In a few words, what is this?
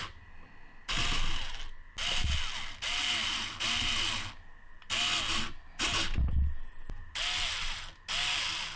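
cordless screwdriver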